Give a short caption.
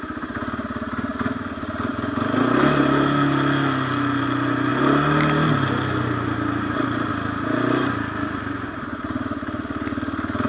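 2014 Kawasaki Brute Force 300 ATV's single-cylinder four-stroke engine running at low riding speed, blipped up a few times.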